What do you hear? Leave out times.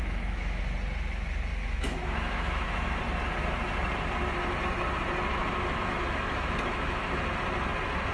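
Cincinnati Bickford Super Service 24-inch drill press running, its 5 hp three-phase motor and gearbox giving a steady hum.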